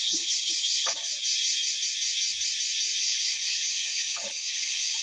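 Insect chorus in jungle: a steady high shrill that pulses evenly, about four to five times a second.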